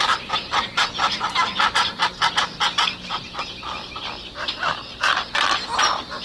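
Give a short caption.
Pelican chick calling.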